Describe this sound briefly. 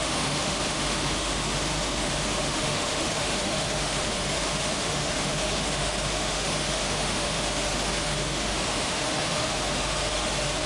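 Sunflower seed hulling machine running, with seeds pouring off its separator tray: a loud, steady rushing noise with a constant mid-pitched whine underneath.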